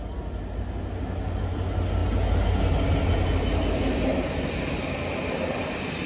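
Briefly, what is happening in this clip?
A train approaching along the line.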